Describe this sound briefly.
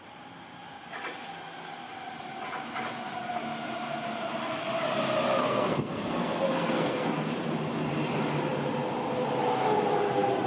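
Berlin S-Bahn class 480 electric train approaching and running into the station.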